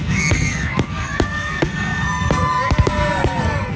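Fireworks going off: a quick, irregular run of about a dozen sharp bangs, with voices calling out among them.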